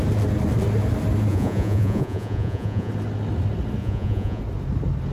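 Motorboat engine running steadily with water rushing past the hull. About one and a half seconds in, the rush fades and the engine quietens a little as the boat slows.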